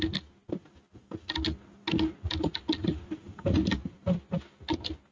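Typing on a computer keyboard: irregular clusters of key clicks with short pauses between them, as a number, a name and a class are entered into spreadsheet cells.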